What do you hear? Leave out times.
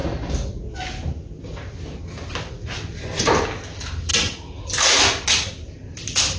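Handling of rubber party balloons being fixed to a wooden cabinet: scattered short rustles and knocks.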